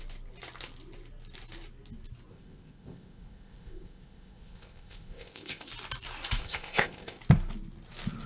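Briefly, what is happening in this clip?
Football trading cards being handled and flicked through by hand, in bursts of papery rustling and sliding.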